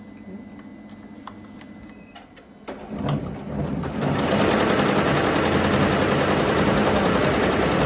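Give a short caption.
Sharp clicks and knocks of an embroidery hoop being handled and clipped into place, over a steady low hum.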